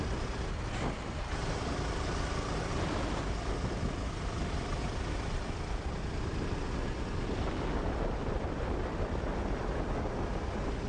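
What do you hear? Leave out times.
Rental kart engine running on track, heard from onboard over a heavy low rumble.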